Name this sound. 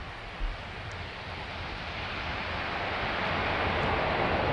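turboprop aircraft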